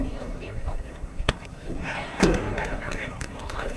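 A sharp crack of a baseball bat hitting a pitched ball about one and a half seconds in, followed about a second later by spectators shouting. A single knock sounds at the very start.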